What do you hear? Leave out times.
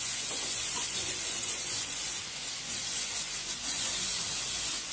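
Small dried fish frying in groundnut oil and masala in a kadai: a steady high sizzling hiss, with a few faint knocks.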